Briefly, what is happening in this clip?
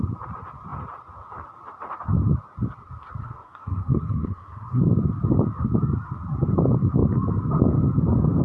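Wind buffeting a phone microphone in irregular gusts.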